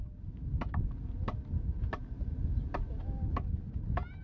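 A small adze chopping into wood, hollowing out the inside of a carved wooden helmet mask. Seven sharp strokes fall about one every two-thirds of a second over a low rumble, with a short chirp near the end.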